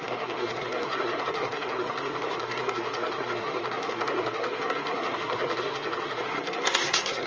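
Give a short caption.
1959 Friden SFD Flexowriter electric typewriter: its motor hums steadily while a few keys are struck one at a time.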